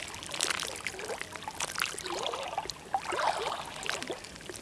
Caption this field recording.
Vaguelettes dans un tapis de roseaux brisés. Enregistreur Teac Tascam DAP1 extrait d'un CDR consacré aux vagues du lac du Bourget, Allures de vagues.